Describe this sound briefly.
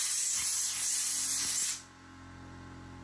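Compressed-air blow gun hissing in loud blasts as dirt is blown off a chainsaw.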